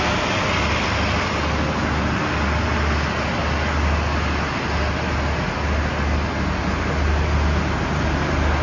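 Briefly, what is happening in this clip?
Steady mechanical running noise from a train standing at the platform, with wind buffeting the microphone in irregular low gusts.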